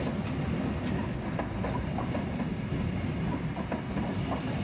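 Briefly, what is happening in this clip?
KRL KFW i9000 electric commuter train passing close by, a heavy rumble of wheels on rail with repeated sharp clacks as the bogies roll over the rail joints.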